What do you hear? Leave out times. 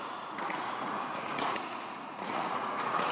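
Racquetball rally.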